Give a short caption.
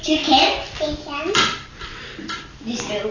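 Children's voices talking softly.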